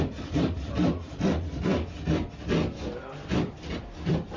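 Small hand saw cutting through wall panelling, a steady back-and-forth rasp of about two strokes a second.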